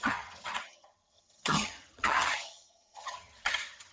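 Handling noise from a car seat being worked on: a series of short scuffs and knocks from its cover, foam and trim, the loudest about two seconds in.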